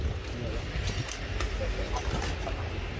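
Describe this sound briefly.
Hard plastic cordless drill bodies knocking together as they are shifted and set down on cardboard.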